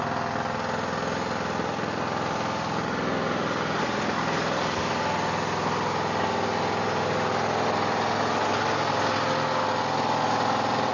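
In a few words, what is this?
riding mower engine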